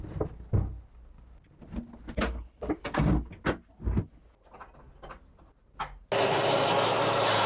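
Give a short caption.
Rustling, plastic knocks and clicks as a filter bag is fitted into a Kärcher wet/dry vacuum and its plastic lid is closed.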